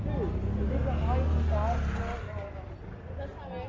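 A motorcycle engine running close by for the first couple of seconds and then fading away, over the chatter of people on the street.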